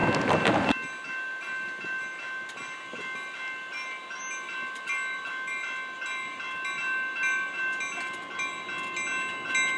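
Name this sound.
train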